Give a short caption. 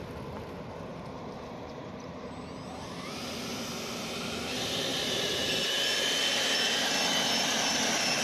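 The 90 mm twelve-blade metal electric ducted fan of an RC Viper Jet model, running as the jet taxis on tarmac after landing.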